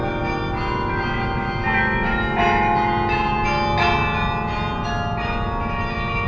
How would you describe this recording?
Brugge Belfort Carillon - Bohemian Rhapsody - 2nd October 2019 11:37. Field recording of the Brugge Belfort Carillon performing a rendition of Bohemian Rhapsody. Gear: Sony PCM-M10 built-in mics